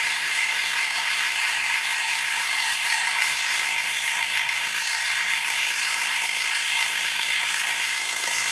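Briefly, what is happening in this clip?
Milwaukee M12 stubby 1/2-inch impact wrench hammering as it drives a long hex-head screw into a wooden beam.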